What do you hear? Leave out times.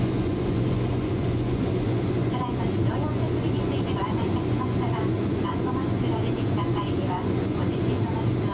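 Steady interior hum of a Boeing 767-300 airliner cabin, with a faint cabin-crew announcement over the PA underneath.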